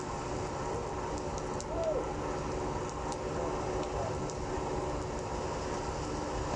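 A bus's diesel engine idling steadily, a low even drone, over the hiss of rain on a wet street. A brief faint squeak about one and a half seconds in.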